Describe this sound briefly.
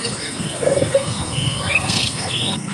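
Outdoor rural ambience: insects keep up a steady high-pitched drone.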